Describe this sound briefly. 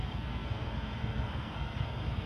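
Steady low rumble of the crane truck's diesel engine running to power the hydraulic crane, under an even outdoor hiss.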